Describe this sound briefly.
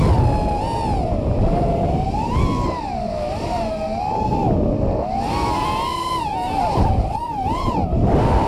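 FPV racing quadcopter's brushless motors and propellers whining, the pitch rising and falling constantly with throttle, heard through the onboard camera's microphone over heavy wind rush.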